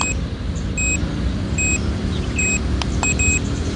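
Drone remote controller giving short, high warning beeps about once a second, some in quick pairs: the drone's low-battery alarm. A steady low rumble runs underneath.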